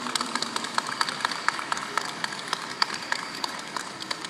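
Audience applauding: many separate hand claps, fading toward the end.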